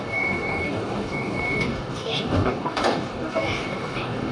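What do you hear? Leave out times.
Light rail tram at a stop giving its door-closing warning.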